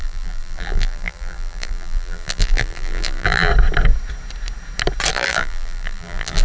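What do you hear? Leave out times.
Dirt bike moving slowly over a rough dirt track: irregular knocks and rattles from the bike and its camera mount over a constant low rumble.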